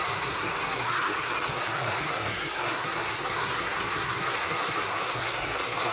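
Tractor-mounted crane's diesel engine running steadily, working the crane as it holds a concrete electric pole on its chain.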